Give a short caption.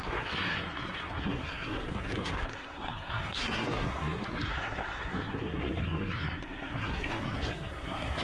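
Kiteboard riding over choppy water: water rushing and slapping against the board, with a few sharper splashes, and wind buffeting the microphone.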